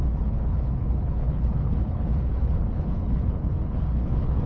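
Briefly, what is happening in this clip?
DAF XF 480 truck running steadily at highway speed: a continuous low engine drone with tyre and road noise.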